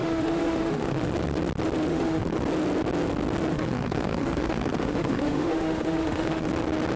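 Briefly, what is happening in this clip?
HobbyKing F550 hexacopter's brushless motors and propellers buzzing in flight, a steady hum that wavers slightly in pitch as the throttle changes, over a haze of wind noise.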